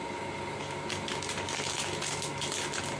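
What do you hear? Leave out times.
Light clicks and rustles of handling close to the microphone in irregular clusters.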